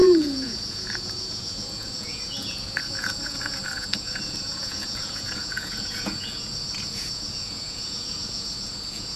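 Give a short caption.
A steady, shrill chorus of insects such as crickets or cicadas.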